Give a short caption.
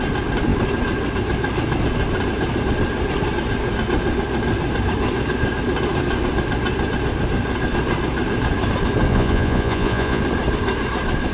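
Narrow-gauge rail vehicle running along the track: a steady rumble of wheels on rails with a thin, steady whine over it.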